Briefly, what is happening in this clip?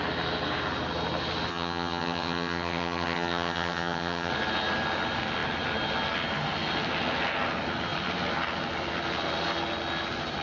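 A loud, steady engine drone with a low hum and no breaks.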